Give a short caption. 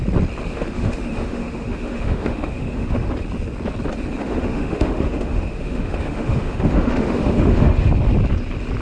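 Mountain bike ridden downhill on a dirt trail: knobby tyres rolling over dirt and roots, and the bike's chain and frame rattling and knocking over bumps. Wind rumbles on the microphone throughout.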